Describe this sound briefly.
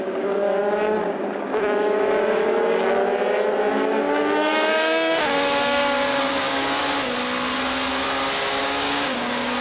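Several Le Mans prototype race cars accelerating hard through a race restart on a wet track. Their engines climb in pitch through repeated upshifts as they pass.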